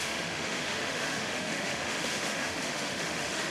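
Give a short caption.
Freight train's locomotive air horn sounding several blasts as it nears the crossing.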